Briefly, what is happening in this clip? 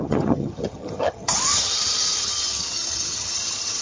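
Angle grinder cutting through a metal davit tube, a loud steady high grinding whine.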